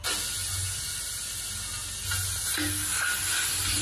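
Pork belly sizzling in a hot steel wok, a steady hiss that starts suddenly just after the start. In the second half a metal spatula clicks sharply against the wok a few times.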